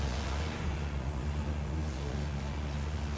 Rusfin, Magallanes y la Antártica Chilena, Chile - storm log - russfin sawmill
busy sawmill, wind 20 km/h, ZOOM F1, XYH-6 cap
Forestal Russfin, 1.2MW central power station using forestry biomass, for a lenga wood sawmill in the middle of Tierra del Fuego.
20 February 2021, ~17:00